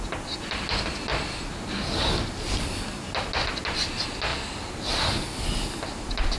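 Chalk on a chalkboard as straight lines are drawn: a scatter of light taps and clicks, and two soft scraping strokes about two seconds and five seconds in.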